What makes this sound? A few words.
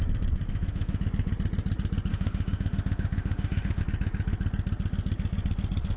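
motorcycle engine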